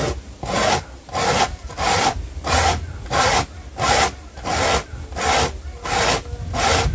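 Dry ear of corn rasped up and down a homemade grater of perforated metal sheet on a wooden board, grinding the kernels into coarse corn meal. Steady, even rasping strokes, about one and a half a second.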